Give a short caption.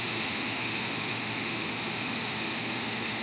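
Several Rolls-Royce Merlin V12 aero engines on ground test stands running together with their propellers turning.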